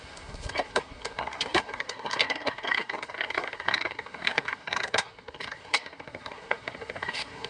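Canal lock paddle gear being wound up with a windlass: irregular metallic clicks and rattling from the cast-iron rack and pinion and its ratchet pawl as the toothed rack rises.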